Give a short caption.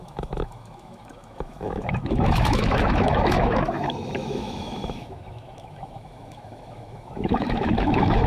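Scuba diver breathing through a regulator underwater.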